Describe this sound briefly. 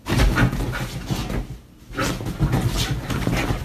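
Bull terrier making excited noises and rustling the bedding as she thrashes about on the bed, in irregular bursts broken by a few short pauses.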